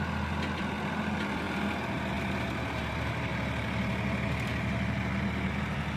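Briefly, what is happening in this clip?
Diesel engine of a Swaraj farm tractor running steadily under load as it hauls a trailer full of sand up a dirt slope.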